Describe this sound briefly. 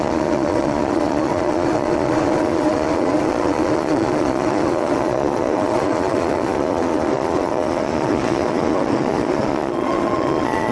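Cabin noise of a Scania K320UA articulated city bus under way: a steady mix of engine, driveline and road noise, with a whine that slowly rises in pitch as the bus gathers speed.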